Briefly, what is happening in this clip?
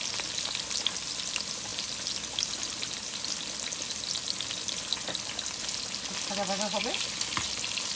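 Chopped green chillies frying in hot peanut oil in a frying pan: a steady crackling sizzle dotted with scattered clicks.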